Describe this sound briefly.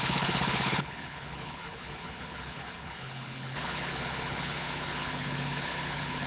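Wood-Mizer LX55 sawmill engine running steadily without cutting.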